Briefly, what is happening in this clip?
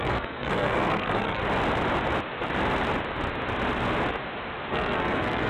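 Loud steady hiss of static from an analog FPV video link's audio channel, with a few brief dropouts.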